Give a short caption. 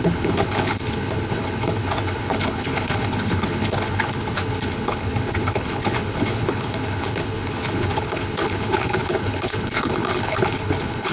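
Scattered clicks and clinks of metal CNC kit parts being handled.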